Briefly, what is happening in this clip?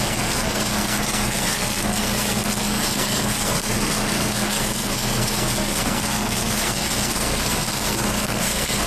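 Steady kitchen background noise: an even hiss over a constant low hum, with faint scattered small clicks and taps.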